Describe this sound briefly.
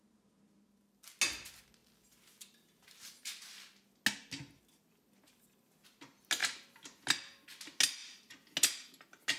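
Metal knocks and clanks as the lid of a resin-casting pressure pot is handled and fastened down.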